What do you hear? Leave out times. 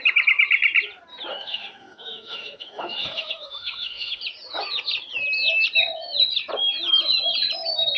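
Caged opior songbird singing: quick runs of high chirps and twitters.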